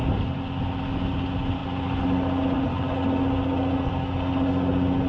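Steady drone of a fishing boat's engine, running at an even, unchanging pitch.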